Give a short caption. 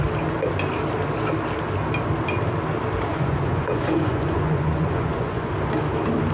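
Palm-fruit fritters sizzling in hot oil in a frying pan, with a steady low hum underneath. Scattered short clinks and scrapes of a metal spatula against the pan as the fritters are lifted out.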